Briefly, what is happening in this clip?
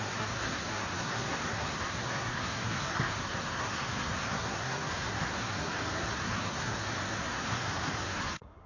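Fast-flowing river water rushing, a steady even wash.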